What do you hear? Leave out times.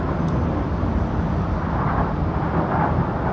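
Steady rumble of a passenger train running over a steel truss bridge, heard from inside the carriage.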